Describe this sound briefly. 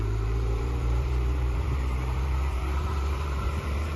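Four-wheel-drive Dodge truck's engine working hard as the truck climbs a steep grassy orchard track.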